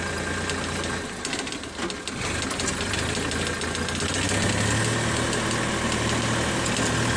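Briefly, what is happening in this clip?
Diesel engine of a Sonalika DI 39 RX tractor running steadily while it tows a loaded trolley.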